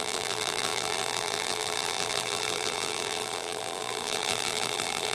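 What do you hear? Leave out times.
Craftsman 10-inch direct-drive bandsaw running and cutting through a wooden board: a steady motor hum under an even cutting noise.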